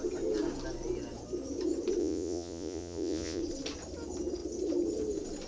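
A flock of domestic pigeons cooing, many low coos overlapping into a continuous murmur, with a few short clicks among them.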